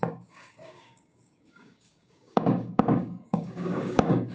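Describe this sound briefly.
Cleaver chopping through goat meat and bone.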